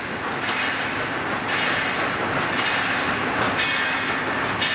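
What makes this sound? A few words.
welding machine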